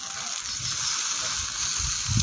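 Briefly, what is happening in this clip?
T-bone steak sizzling on a wire grill over a charcoal fire: a faint steady hiss with a few sharp pops of fat.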